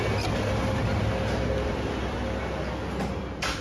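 A door opened by its metal lever handle, with a click about half a second in and a sharper click just before the end, over a steady low hum.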